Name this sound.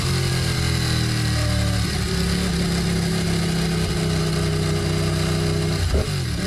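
motorcycle engine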